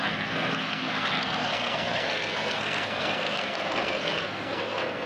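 A WWII F4U Corsair's piston engine and propeller running loud and steady as the fighter flies past overhead.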